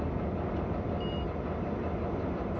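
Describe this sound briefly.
Diesel locomotive engine and running gear heard from the driver's cab as the train rolls along.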